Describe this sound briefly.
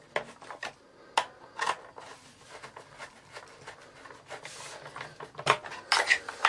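Hand screwdriver turning a screw into the metal and plastic body of a Hoover Junior U1034 vacuum cleaner, with irregular clicks and small knocks of the screw, driver and parts being handled.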